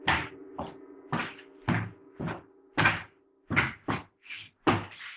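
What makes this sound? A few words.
footsteps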